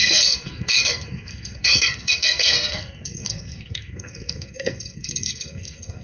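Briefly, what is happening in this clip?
Metal spatula scraping and clinking around the inside of a hot metal kadai, spreading a spoonful of ghee.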